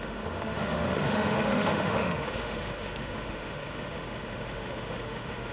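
SUV engine idling at the crest of a steep sand dune, its note swelling briefly about half a second in, then settling back to a steady idle.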